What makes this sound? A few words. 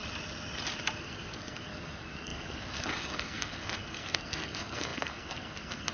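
plastic bag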